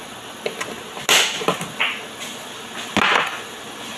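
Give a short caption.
Kitchen containers and utensils being handled and set down: about half a dozen sharp knocks and clacks.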